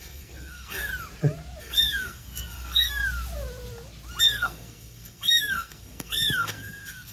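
Young kittens mewing: a string of about ten short, high cries, each rising and then falling in pitch, coming every half second to a second, with a couple of lower, falling mews in between.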